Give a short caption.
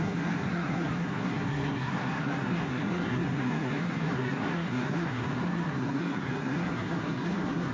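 Sonalika DI-50 RX Supreme tractor's diesel engine running steadily while the tractor drives through a muddy field.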